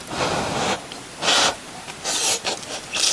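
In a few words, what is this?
noodle slurping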